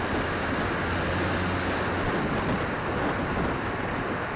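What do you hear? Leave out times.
Suzuki Swift Cup race car at speed, picked up by an onboard camera mounted low on the car: loud, steady engine, wind and road noise.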